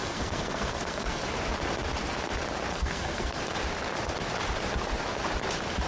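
Steady rain falling, with large drops striking hard surfaces close by as sharp, separate taps, most frequent through the middle.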